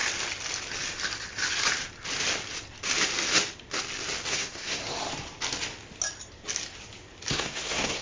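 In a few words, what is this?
plastic wrapping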